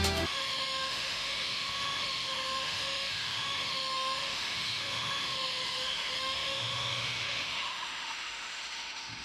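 Angle grinder running with a steady high whine whose pitch wavers slightly under load, driving a belt that polishes a stainless-steel exhaust pipe. It winds down over the last two seconds or so.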